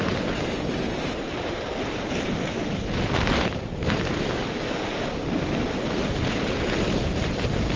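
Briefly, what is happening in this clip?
Wind rushing over a goggle-strap-mounted action camera's microphone while skiing downhill, a steady low rumble.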